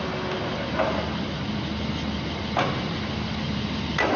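BMP Voghera heavy-duty lathe running with a steady mechanical hum while its feed-gearbox lever is shifted to a faster feed rate, giving three sharp metallic clunks, the last and loudest near the end. A low, steady hum sets in after the last clunk.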